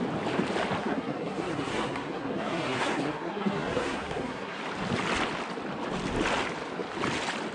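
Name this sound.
river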